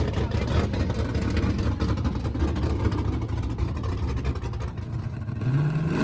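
Loud race engine of a mud-racing vehicle running hard, with a rapid rattling beat of firing pulses. Near the end it revs up in a steeply rising whine.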